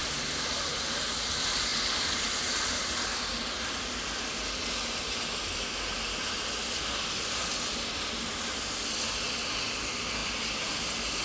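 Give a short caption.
Peppercorn A1 Pacific steam locomotive 60163 Tornado, a steady hiss of steam.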